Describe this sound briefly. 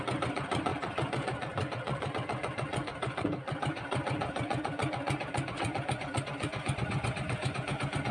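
Outrigger fishing boat's engine running at low speed.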